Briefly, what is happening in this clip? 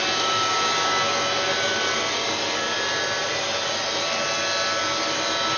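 Several iRobot Roomba robot vacuums running on carpet: a steady whirr of vacuum motors and brushes with several thin whining tones.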